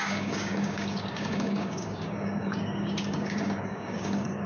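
Spatula stirring milk into a thick chicken gravy in a pan: soft sloshing with many light clicks and scrapes of the spatula against the pan, over a low steady hum. A short loud rush of noise cuts off right at the start.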